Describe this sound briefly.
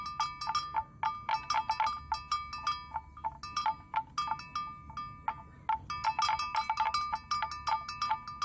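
A metal livestock bell on a grazing water buffalo clanks in irregular runs of quick strikes, separated by short pauses. It rings at the same bright pitch each time.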